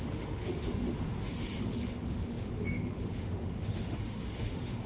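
Small birds chirping, short high calls repeated at irregular intervals over a steady low background hum.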